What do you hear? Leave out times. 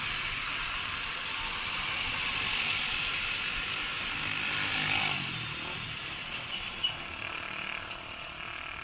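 Steady road and traffic noise heard from a moving bicycle on a highway, with motor vehicles going by.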